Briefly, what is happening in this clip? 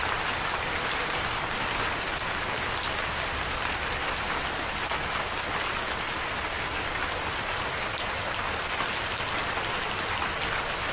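Steady rain falling, an even hiss with many small, sharp drop ticks scattered through it.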